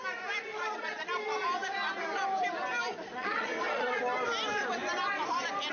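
Several people talking over one another at once: loud, overlapping voices with no single speaker standing out.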